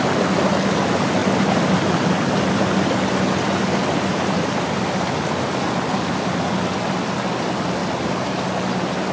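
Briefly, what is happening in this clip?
Steady rush of flowing floodwater from a river out of its banks.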